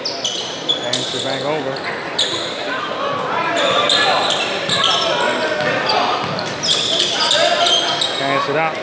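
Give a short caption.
Basketball game sounds in a large echoing gym: a ball bouncing on the hardwood court with scattered sharp knocks and squeaks over a background of players' and spectators' voices.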